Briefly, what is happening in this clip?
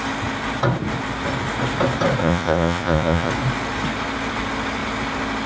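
Engine of a self-loading concrete mixer truck running with a steady hum.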